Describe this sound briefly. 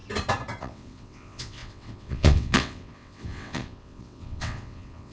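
A run of short knocks and clatters of objects being handled in a small room.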